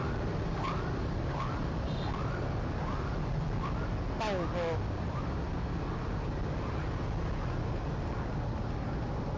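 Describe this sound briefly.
Steady engine and road rumble from a motorbike riding through dense city traffic of scooters and buses, with scattered clicks and knocks along the way.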